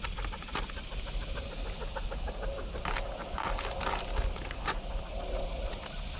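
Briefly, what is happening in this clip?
Dry shelled corn rattling and clicking against a metal game feeder as it is poured in.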